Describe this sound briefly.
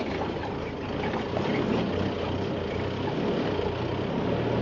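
Four-wheel drive heard from inside the cab as it crawls over a rough rocky track, a steady engine drone with rattling over the bumps.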